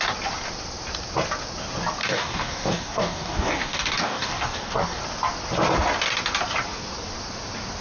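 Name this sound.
kick starter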